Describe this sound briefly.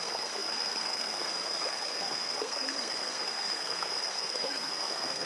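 Stream running over rocks: a steady rush of flowing water, with a constant high-pitched whine above it.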